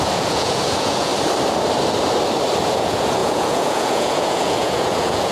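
Sea surf washing onto a shingle beach: a steady, even rush of breaking water.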